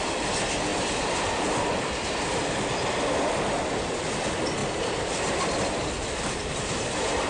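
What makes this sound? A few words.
freight train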